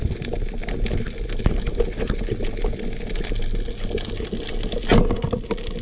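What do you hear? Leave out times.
Underwater sound picked up through an action camera's waterproof housing.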